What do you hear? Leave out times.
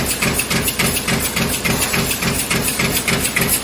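CNC sheet-feed press line stamping 83 mm tin can ends, running with a rapid, steady stamping rhythm of metal impacts that doesn't let up, alongside the curling machine's mechanical running noise.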